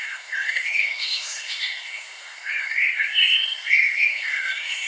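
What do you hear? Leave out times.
Songbirds singing.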